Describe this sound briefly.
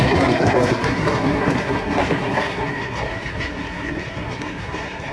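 Passenger coaches of a steam-hauled train rolling past close by, their wheels clicking rapidly over the rail joints.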